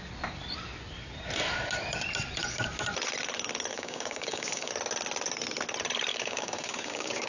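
A metal spoon clinks against a stainless steel bowl several times. A louder, fast, buzzing rattle then starts abruptly and carries on.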